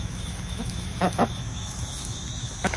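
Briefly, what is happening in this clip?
Backyard hens clucking softly in short scattered calls while feeding on black soldier fly larvae.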